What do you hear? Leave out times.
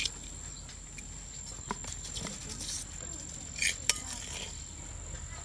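A spoon clinks and scrapes against a plate and a pot, with a scatter of short sharp taps, as chopped chili paste is spooned onto raw chicken drumsticks.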